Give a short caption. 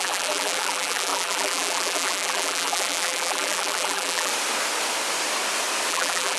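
Small forest waterfall pouring into a rocky plunge pool: a steady rush of falling water.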